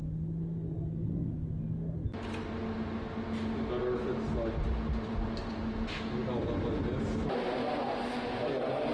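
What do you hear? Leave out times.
A steady, slightly wavering low engine hum from distant military vehicles driving in a column.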